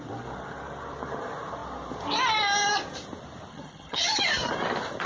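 Domestic cat meowing twice: a longer meow about two seconds in that rises and then holds, and a shorter one about four seconds in.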